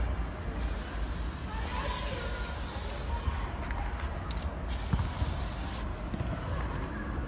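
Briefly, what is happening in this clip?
Aerosol spray paint can hissing in many on-off bursts, short and long, with brief pauses between, as paint strokes are sprayed onto a wall.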